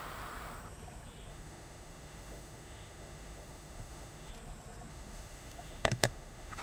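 Butane torch lighter's jet flame hissing as it lights a mosquito coil, cutting off about half a second in. Near the end, two sharp knocks close together and a fainter third one, as the lighter and the coil's wooden holder are set down on the table.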